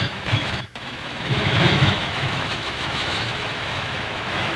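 AM shortwave broadcast signals in the 49-metre band received on an SDR, heavy with static and fading. A brief dropout about a second in as the scanner steps from 5,980 to 5,985 kHz, then a weak station under steady static.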